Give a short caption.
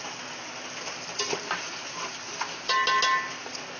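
Chicken masala frying in an aluminium pot, sizzling steadily while a wooden spoon stirs and scrapes through it with scattered clicks.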